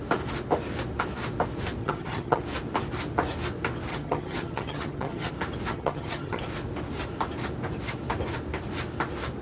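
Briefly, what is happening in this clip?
A person doing jumping jacks: feet landing lightly on the floor in a quick, even rhythm of short thuds.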